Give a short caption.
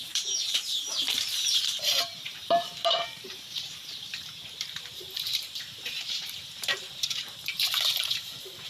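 Water sloshing and splashing in an aluminium pot as a hand swishes through it, washing rice.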